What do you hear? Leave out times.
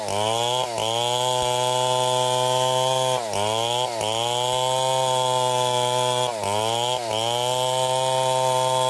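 A powered wood saw running steadily under load, its pitch dipping briefly and recovering many times, often in quick runs of two or three, as it cuts through wood.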